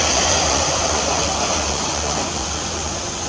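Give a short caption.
A farm tractor's engine running steadily while a train passes close by.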